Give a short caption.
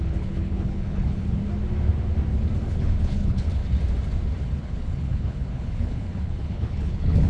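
Cabin sound of a 2019 Daewoo NEW BS090 city bus under way.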